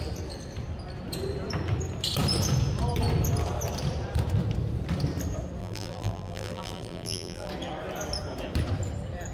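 A volleyball smacks loudly about two seconds in, and the sound rings on in the gym hall. Short high sneaker squeaks and light ball taps on the hardwood floor come and go around it.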